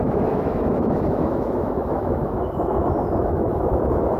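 Thunder rumbling low and continuous, swelling and easing without a sharp crack.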